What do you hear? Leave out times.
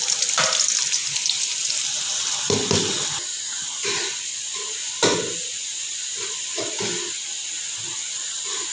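Sliced onions sizzling in hot ghee in a metal pot, being lightly fried.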